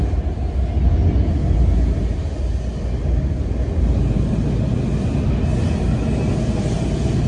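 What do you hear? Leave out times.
Inside a WMATA Breda 2000 Series Metrorail car running through a tunnel: a loud, steady low rumble of the car and its wheels on the rails.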